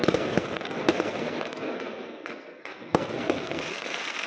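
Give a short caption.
Aerial fireworks going off in quick succession: repeated sharp bangs over continuous dense crackling.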